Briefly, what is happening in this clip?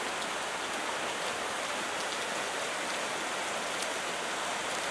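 Floodwater rushing down a street in heavy rain, a steady rushing hiss of moving water and rain.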